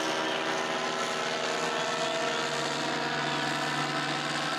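Paramotor engine and propeller running at a steady pitch, a continuous even drone.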